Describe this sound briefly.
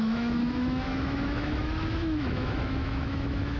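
2005 Kawasaki Z750's inline-four engine running through a full carbon exhaust with the dB killer removed, ridden hard on a winding climb.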